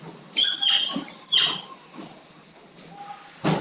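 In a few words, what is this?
marker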